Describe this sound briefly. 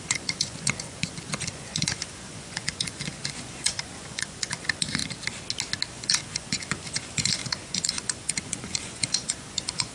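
A hook clicking and tapping against the plastic pegs of a rubber-band loom as rubber bands are hooked and pulled forward into a single chain.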